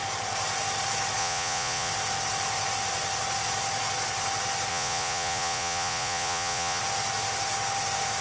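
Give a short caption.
8mm film projector running: a steady mechanical whir and hiss with a constant high whine.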